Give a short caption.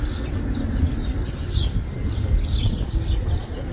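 Small birds chirping again and again over a low rumble.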